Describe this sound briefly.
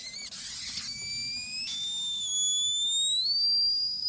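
Compressed air whistling out of a leak in a portable air compressor's hose.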